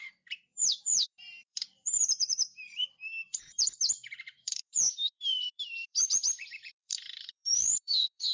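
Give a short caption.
Male sulingan gunung, a blue-and-orange flycatcher, singing almost without pause: a rapid run of varied high whistled phrases full of sweeping up-and-down slurs and quick trills, broken only by brief gaps.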